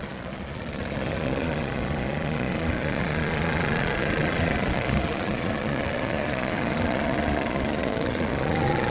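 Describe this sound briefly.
Several go-kart engines running together as the karts pull away and drive the track, their pitch rising and falling as they speed up and slow for corners.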